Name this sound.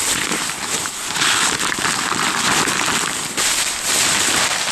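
tent fabric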